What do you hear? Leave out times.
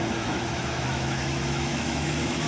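Heavy diesel engines of a Lovol 1000 hydraulic excavator and Komatsu HD465 dump trucks running steadily. The engine note shifts in pitch as the excavator works through its dig-and-load cycle.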